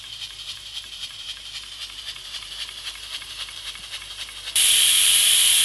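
Aluminium pressure cooker cooking chana dal under pressure: a quick, even ticking with a faint hiss from the weight valve, then about four seconds in, steam suddenly blasts out in a loud, steady hiss as the weight lifts. The cooker is at full pressure and venting.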